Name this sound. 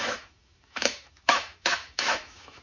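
file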